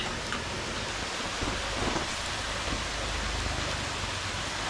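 Steady hiss of rushing water, with a few faint clicks and rustles near the start.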